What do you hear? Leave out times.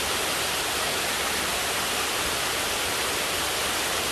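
Waterfall rushing.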